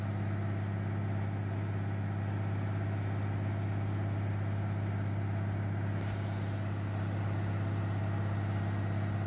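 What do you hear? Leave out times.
Water-well drilling rig's engine running steadily while it turns the drill pipe.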